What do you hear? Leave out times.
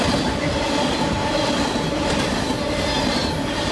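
Freight train of open-top coal cars rolling past close by: a steady clatter of wheels over rail joints with a ringing wheel squeal.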